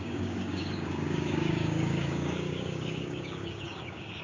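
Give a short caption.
A large flock of young chicks peeping without pause, a dense high-pitched chorus.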